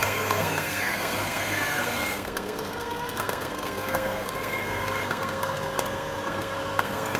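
Stick-welding arc cutting through a steel window-frame section: a steady crackling, sizzling arc with a faint steady hum under it. About two seconds in, the high hiss thins and sharper separate crackles come through.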